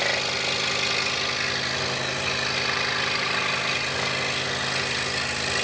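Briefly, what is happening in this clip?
DeWalt scroll saw stopped while the blade is threaded through the next hole, with scattered clicks and taps from the workpiece and blade clamp being handled.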